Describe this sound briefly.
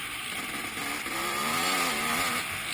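A 2008 Suzuki RM250 single-cylinder two-stroke motocross bike's engine revving up and down as the rider rides the trail, its pitch rising and falling with the throttle.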